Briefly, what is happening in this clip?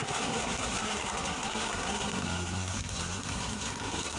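RC Logger NovaX 350 quadcopter's electric motors and propellers humming steadily in flight, heard up close through the camera mounted on the drone.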